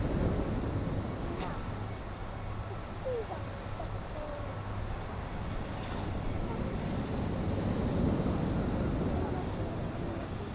waves at West Bay 2
WLD 2011, very distant sound of church bells. Kid saying my shoe is stuck.